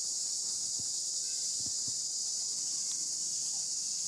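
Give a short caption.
Insect chorus in the forest: a continuous, even, high-pitched shrill drone.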